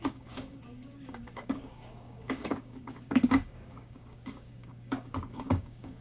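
Hands handling and opening a trading-card box: a scattering of short clicks, taps and scrapes of cardboard, the loudest cluster a little past halfway and a few more sharp clicks near the end, over a steady low hum.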